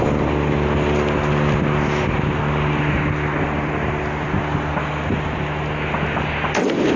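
Gunfire on a rifle range: scattered fainter shots over a steady engine hum, then one loud close shot near the end.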